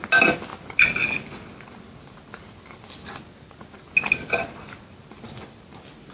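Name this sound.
fork and bowl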